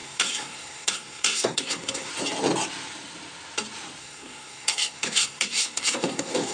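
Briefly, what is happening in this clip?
Potatoes, cauliflower and fenugreek frying with a steady sizzle while a spoon stirs them in a metal pot. The spoon scrapes and clicks against the pot in quick clusters.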